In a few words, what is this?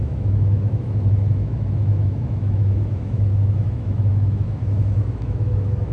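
machine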